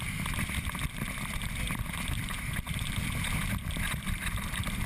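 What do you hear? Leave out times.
Wind buffeting a camera microphone mounted on a towed inflatable tube, with water rushing under the tube as it skims across the water: a steady low rumble with a few brief slaps.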